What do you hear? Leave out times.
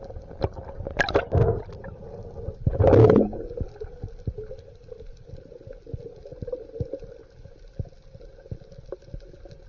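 Underwater sound picked up by a diver's camera: water movement and bubbling over a faint steady hum, broken by several sharp knocks.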